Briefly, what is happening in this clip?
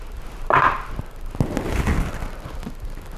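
Kitchen handling noises while raw beef liver is prepared: a low rustling, with a few separate knocks and thuds on the counter.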